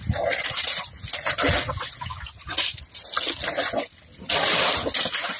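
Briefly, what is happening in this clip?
Young Asian elephant digging in the earth with its trunk and feet, making an irregular run of scuffs, scrapes and soft thuds of soil being dug and tossed.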